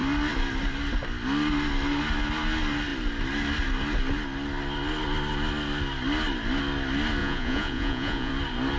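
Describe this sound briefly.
Enduro dirt bike's engine under hard riding, its pitch rising and falling again and again as the throttle is worked, with knocks and rattles from the bike over rough ground.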